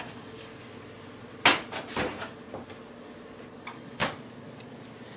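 A few sharp knocks and clicks from objects being handled and set down, the loudest about one and a half seconds in and again about four seconds in, over a faint steady hum.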